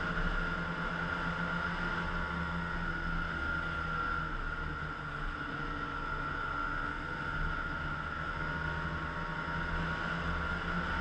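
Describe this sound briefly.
Snowmobile engine running steadily while riding along a trail.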